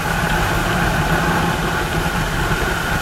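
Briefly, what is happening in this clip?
Steady rushing and humming of a sailing catamaran under way at speed.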